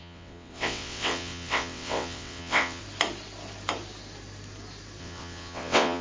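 A spoon stirring thick semolina halwa in a nonstick frying pan, scraping against the pan in a run of about seven quick strokes. After a pause, two more strokes come near the end, the last one the loudest.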